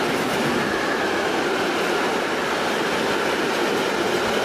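A freight train of covered hopper wagons rolling past at speed, a steady noise of wagon wheels on the rails.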